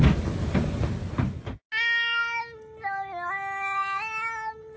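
A domestic cat's long, drawn-out meow that holds a few steady notes stepping down and back up, with a brief dip in the middle. It follows a second and a half of noisy hiss with a few thumps.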